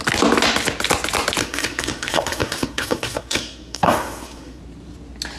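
A deck of oracle cards being shuffled by hand: a fast run of crisp card clicks and flutters that stops about four seconds in, with one sharper snap as the cards are knocked together.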